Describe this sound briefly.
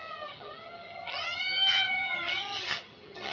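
Cat meowing again and again in long calls that rise and fall in pitch.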